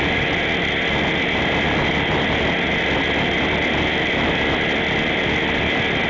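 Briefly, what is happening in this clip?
Align T-Rex 500 electric RC helicopter in flight, heard from its onboard camera: a loud, steady whine from the motor and drive gears with the rush of the spinning rotor. The pitch holds level.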